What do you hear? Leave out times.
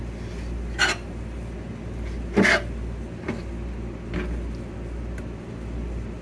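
Fillet knife cutting Spanish mackerel belly meat on a cutting board: a few short scrapes and knocks.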